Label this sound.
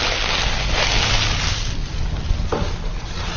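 plastic bag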